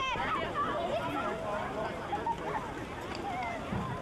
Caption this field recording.
Berlin, Görlitzer Park, cold Winter Sunday afternoon, heavy snowing, walking into the park, a playground /w a small hill, many kids and parents riding sledges, Corona/Covid rules are paused... (SD702, Audio Technica BP4025)